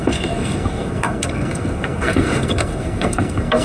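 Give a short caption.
Scattered light knocks and clicks of hands handling a container and gear on a boat's deck, over a steady low outdoor background hum.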